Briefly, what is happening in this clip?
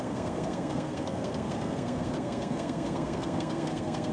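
Class 50 diesel locomotive's English Electric 16-cylinder engine running at close range.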